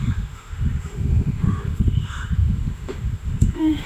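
Crows cawing several times in short calls over a low, uneven rumble.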